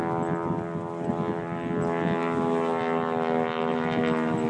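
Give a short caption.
A vehicle engine running with a steady droning hum, its pitch slowly creeping up as it comes closer.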